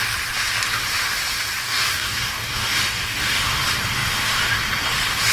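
Water rushing past the hull of a Laser 2 sailing dinghy moving fast, with wind buffeting the microphone; a louder burst of spray comes near the end.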